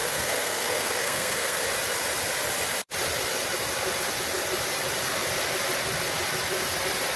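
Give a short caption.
Sawmill machinery running with a steady, even hissing noise, broken by two very brief dropouts.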